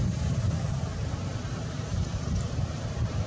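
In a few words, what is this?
traffic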